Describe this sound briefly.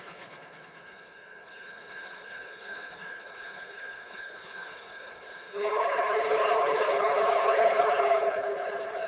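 Victorian Railways R-class 4-6-4 steam locomotive R711 hauling a passenger train.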